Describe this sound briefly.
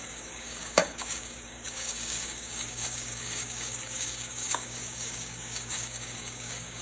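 Plastic wrap crinkling and rustling while the lid and metal inner pot of a new rice cooker are handled, with a few sharp clicks and knocks of metal and plastic parts.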